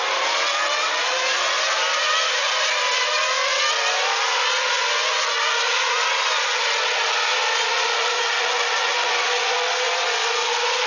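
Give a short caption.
Several Formula One cars' V8 engines heard together on track, many engine notes overlapping and gliding up and down as the cars pass and change gear.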